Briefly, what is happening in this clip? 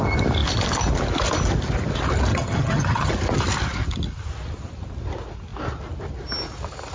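Electric mountain bike riding down a dirt trail: tyre and trail noise with frequent knocks and rattles from the bike over bumps and roots.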